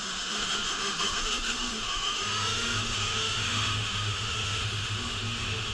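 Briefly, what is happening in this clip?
KZ2 shifter kart's 125cc two-stroke single-cylinder engine at racing pace, its revs climbing and dropping again and again through the lap, heard from the driver's helmet.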